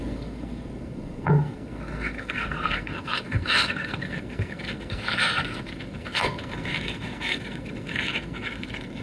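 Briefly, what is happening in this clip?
Metal icing spatula and cake scraper spreading and smoothing whipped cream on a cake: faint soft scraping with a few light knocks.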